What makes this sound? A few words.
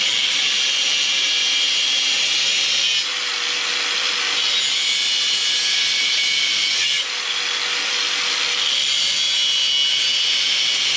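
angle grinder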